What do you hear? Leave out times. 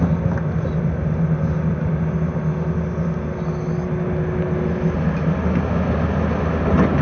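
Tata Hitachi excavator's diesel engine running steadily under digging load, with a constant whine over the drone.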